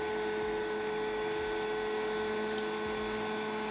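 Small electric food chopper running steadily with an even motor hum, grinding cookies into crumbs.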